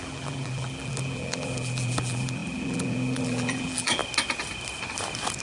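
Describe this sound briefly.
Wood campfire of split kindling crackling and popping as it catches, with a steady high whine throughout.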